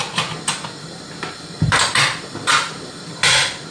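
Ring-pull tins of mackerel being opened by hand: a string of sharp clicks and snaps, faint at first and stronger through the second half, the loudest a little before the end.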